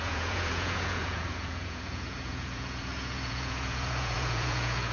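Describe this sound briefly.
A procession of vintage farm tractors driving past one after another, their engines running steadily at a low chug. The sound swells as each tractor comes close and eases as it goes by.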